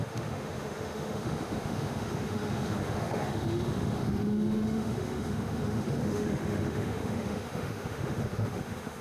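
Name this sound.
street traffic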